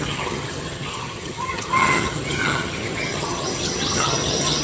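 Outdoor ambience with small birds calling in short, arched chirps. From a little past halfway, a high, fast trill of evenly repeated notes joins in and runs on.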